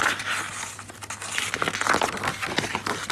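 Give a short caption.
A hardcover book being opened and its front pages turned.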